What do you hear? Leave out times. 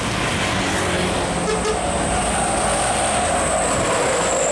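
Roadside traffic: heavy diesel trucks and motorcycles passing one after another, a continuous loud road noise with a low engine rumble that swells and fades as each truck goes by.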